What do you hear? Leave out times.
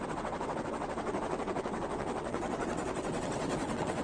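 Helicopter rotor and engine running, heard from inside the cabin as a steady, rapid chopping.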